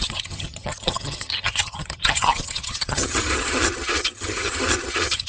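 Close-miked mukbang eating sounds of noodles: wet, clicky chewing and smacking, with a long hissing slurp a little past the middle before the chewing picks up again.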